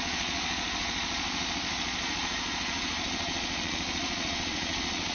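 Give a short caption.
Large sawmill band saw running steadily while dark wangkal boards are fed through it; the sound is an even machine hum with a hiss that does not change.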